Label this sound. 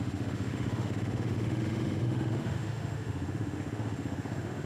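engine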